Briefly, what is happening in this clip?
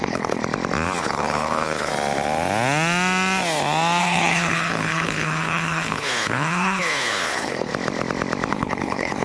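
Two-stroke chainsaw revved up and down repeatedly, held at speed between revs while cutting into the limb.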